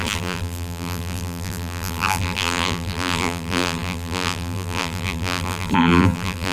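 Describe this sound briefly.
Pringles potato crisps crunched and chewed close to the microphone: many small, irregular crunches.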